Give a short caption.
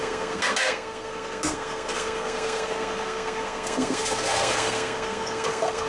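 Water being ladled from a pot and poured over pieces of duck in a metal basin to soak them, with several clatters of metal pots and ladle, over a steady hum.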